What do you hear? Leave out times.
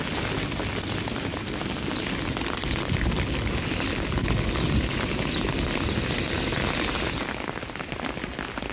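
Rain falling on hard surfaces.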